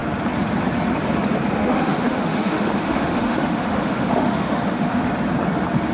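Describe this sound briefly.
The 1976 Ford F800 grain truck's Ford 391 gas V8 idling steadily.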